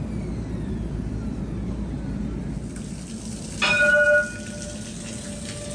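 Light rail vehicle's electric traction motors whining, the pitch gliding down as it slows. About three and a half seconds in its gong sounds one short ringing ding, the loudest thing here. Near the end the whine starts to rise again as it accelerates.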